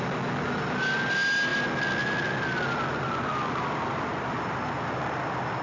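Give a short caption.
BNSF coal train's diesel locomotives and cars rolling across an elevated rail bridge: a loud, steady rumble with a low engine drone.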